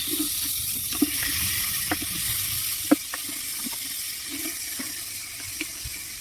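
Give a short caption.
Pieces of goat-head meat tipped into a pot of hot oil and fried ginger-garlic paste: a few knocks as they drop in.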